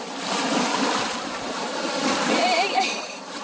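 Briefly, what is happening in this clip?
Small wind-driven lake waves lapping and splashing in the shallows around wading legs.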